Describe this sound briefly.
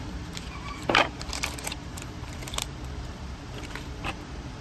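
Hands handling a cardboard box and its packed accessories: scattered light clicks, taps and rustles of cardboard and a plastic bag.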